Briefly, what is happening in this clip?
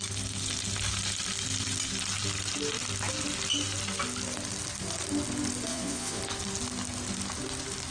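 Chopped garlic, green chillies and vegetables frying in hot oil in a nonstick frying pan while being stirred.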